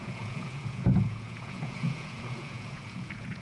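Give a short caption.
Water rushing and gurgling steadily along a J/24 sailboat's hull as it sails downwind at about 7 knots.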